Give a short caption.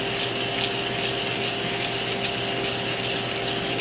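Green coffee beans stirred with a wooden spoon in a cast iron pan.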